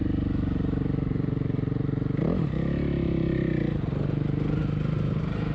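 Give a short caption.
Dirt bike engine running loud on a trail ride, its revs rising and falling again and again as the throttle opens and closes.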